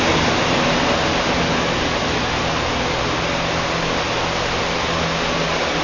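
Steady fan noise of flood-drying equipment running, a commercial dehumidifier among it, with a low steady hum underneath that fades a little.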